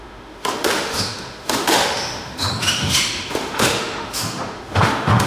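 A squash rally gets going about half a second in: sharp cracks of the racket striking the ball and the ball hitting the walls and wooden floor, echoing in the enclosed court. Short high shoe squeaks sound between the shots.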